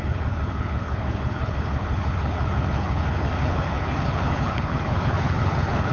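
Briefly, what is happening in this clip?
Transnet Class 43GE diesel-electric locomotives approaching and passing close at low speed.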